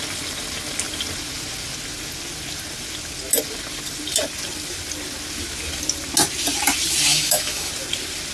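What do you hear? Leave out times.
Breaded chicken nuggets frying in oil in a pan: a steady sizzle.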